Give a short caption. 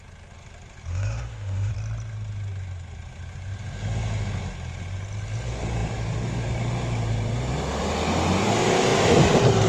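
Jeep Cherokee XJ engine running low.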